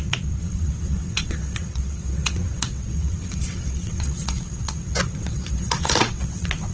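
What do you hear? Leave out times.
Scattered light taps and clicks of small objects being handled, a few sharper clicks among them, over a low steady hum.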